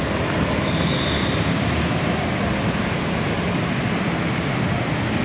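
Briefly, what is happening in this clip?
Steady rumble of road traffic and engines.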